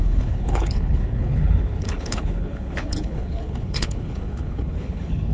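Small, light metallic clinks and clicks as miniature metal kitchen utensils are handled and fitted together, about five scattered clicks over a low steady rumble.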